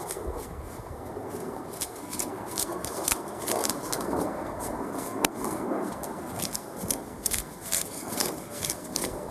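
Leaves being plucked by hand from a Japanese maple bonsai: many quick little snaps as the leaves are pulled off, over a continuous rustle of foliage. The leaf plucking thins the tree out.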